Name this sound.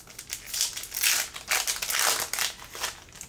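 card wrapper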